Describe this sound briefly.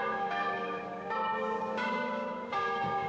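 Church bells rung in the Bolognese manner: several bells struck in quick succession at different pitches, each stroke ringing on under the next in a continuous, rhythmic peal.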